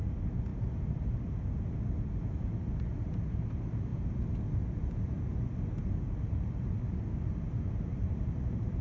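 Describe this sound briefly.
Steady low rumble of engine and airflow noise heard inside the cabin of an Airbus A340-600 on approach to land, from its four Rolls-Royce Trent 500 turbofans and the air rushing past the fuselage.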